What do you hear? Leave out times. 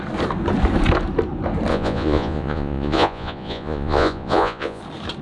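Cardboard packaging being slid apart: the inner tray of a toy laptop box is pulled out of its cardboard sleeve, with continuous scraping and rustling of cardboard on cardboard and on the tabletop, and many short knocks and taps throughout.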